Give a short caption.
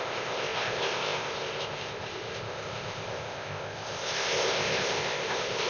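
Wind buffeting the microphone over open water, a loud steady rushing that swells in gusts.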